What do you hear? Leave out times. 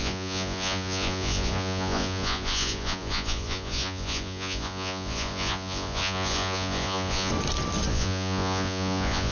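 Small screwdriver backing the screws out of a Zhiyun Crane 2 gimbal's metal mounting plate: a run of small, irregular metallic clicks and ticks as the driver works and the loose screws are set down on the table.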